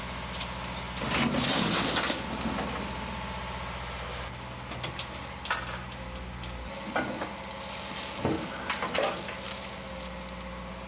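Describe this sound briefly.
Wheeled excavator's diesel engine running steadily while its bucket scrapes and handles earth and broken rubble.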